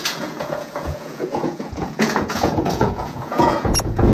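Rubbish and a plastic cabinet panel being handled: irregular rustling, scraping and light knocks, with heavier knocks near the end.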